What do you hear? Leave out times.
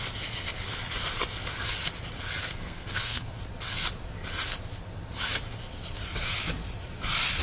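A wadded paper towel rubbing baking-soda paste off a steel knife blade, a dry scratchy hiss.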